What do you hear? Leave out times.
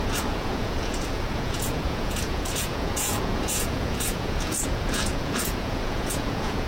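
Rockwell 6C safety razor with an Astra Green blade scraping through lathered stubble on the chin and upper lip.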